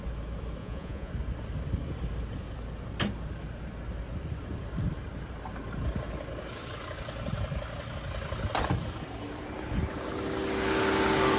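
Mercedes T1N Sprinter diesel engine idling steadily, with two sharp knocks about three and nine seconds in. From about ten seconds in a rising rush of air with a steady whine joins: the electric auxiliary condenser fan switching on as the air-conditioning refrigerant pressure climbs.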